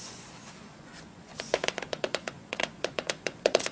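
A soft swish as a spiral-bound journal's card cover is closed. Then, about one and a half seconds in, a quick irregular run of about twenty fingernail taps on the closed cover.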